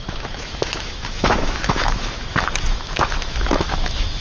Soundscapes > Nature
Footsteps walking bush-walk hike summer australia